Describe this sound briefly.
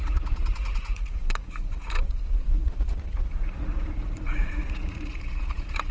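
Airsoft guns firing across an open field, heard as scattered sharp clicks and short rapid strings of shots, over a steady rumble of wind on the microphone.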